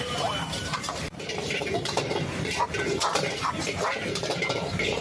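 Steel ladle scraping and clanking against an iron wok in quick, repeated strokes as egg, onions and rice are stir-fried, with the food sizzling in the hot pan.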